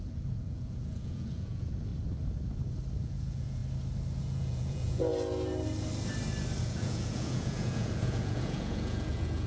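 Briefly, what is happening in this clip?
Diesel-electric freight train passing.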